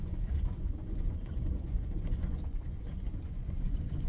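Steady low rumble of a vehicle driving slowly on a dirt road, heard from inside the cab: engine and tyres on the rough track, with a few faint knocks.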